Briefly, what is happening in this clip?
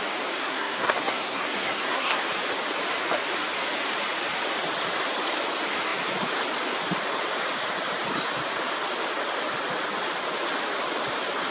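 Steady, even hiss of wind in open bush, with a few faint scattered clicks and snaps.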